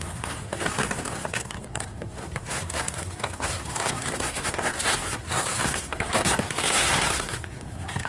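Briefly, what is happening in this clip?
Crinkling and rustling close to the microphone: foil candy wrappers, paper packaging and bedding being handled, in irregular crackly bursts.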